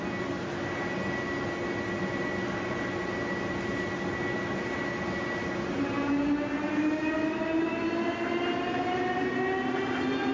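Heavy CNC lathe rough-turning a crankshaft: several steady whining tones over a rushing cutting noise, some of the tones slowly rising in pitch from about halfway through.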